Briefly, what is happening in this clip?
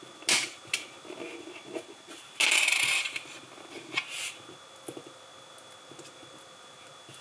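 Plastic LEGO pieces clicking and clattering.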